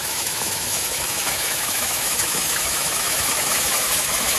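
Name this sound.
stream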